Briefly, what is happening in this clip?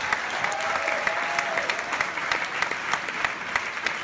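Audience applauding, breaking out suddenly into dense clapping.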